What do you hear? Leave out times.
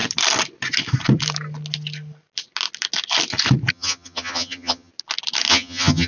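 Trading card pack wrappers being torn open and crinkled by gloved hands, with cards and packs shuffled on a table.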